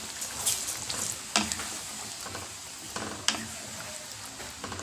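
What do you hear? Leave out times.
Wooden spatula stirring a simmering coconut-milk stew of shrimp and vegetables in a metal wok: irregular knocks and scrapes of the spatula against the pan over a steady hiss from the cooking liquid.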